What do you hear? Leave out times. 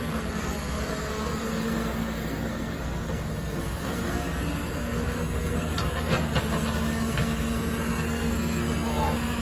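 Diesel engine of a Caterpillar 319D tracked excavator running steadily while it digs, its pitch shifting a couple of times as the hydraulics take load.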